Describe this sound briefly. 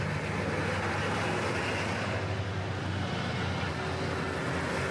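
Military vehicles driving past one after another: an eight-wheeled armoured vehicle's diesel engine running first.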